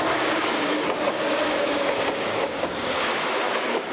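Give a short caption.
A Meitetsu Seto Line red electric train comes round the curve and passes close by.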